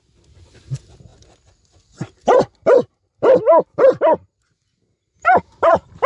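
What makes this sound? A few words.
dog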